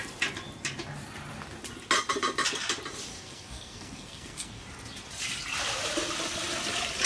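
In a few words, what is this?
pouring water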